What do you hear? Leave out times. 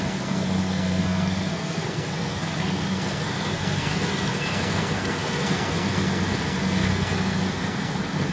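Kubota rice combine harvester's diesel engine and threshing machinery running steadily with a low, even hum.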